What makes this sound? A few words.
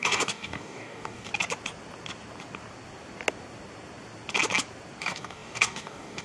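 cat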